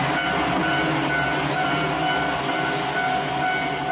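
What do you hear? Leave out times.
Nagara Railway single-car diesel railcar running past close by, with engine and wheels rumbling.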